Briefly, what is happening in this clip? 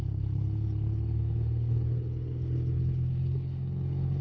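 1977 BMW R60/7's air-cooled flat-twin engine running under way at a steady pitch.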